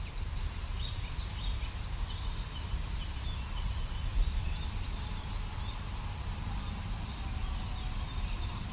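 Outdoor ambience: a low wind rumble on the microphone with faint, short bird chirps scattered through.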